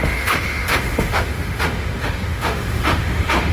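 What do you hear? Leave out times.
Steam locomotive No. 828, a Caledonian Railway 0-6-0, starting away.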